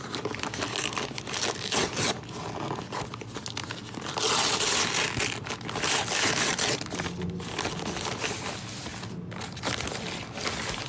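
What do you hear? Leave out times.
A kraft paper mailer being torn open along its tear strip.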